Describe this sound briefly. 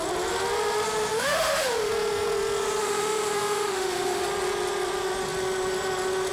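Lumenier QAV250 mini quadcopter's motors and propellers whining, picked up by its onboard camera in flight.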